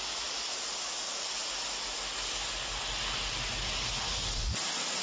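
Steady hissing rush of noise with an unsteady low rumble underneath, and one short knock about four and a half seconds in.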